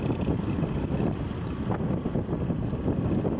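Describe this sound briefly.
Wind buffeting the microphone on a moving Honda scooter, over the steady low running of its engine and tyres on the road.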